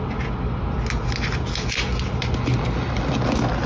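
Small clicks and taps from handling a plastic jewellery box and pressing it against the side of a plastic basket, the loudest click about two seconds in.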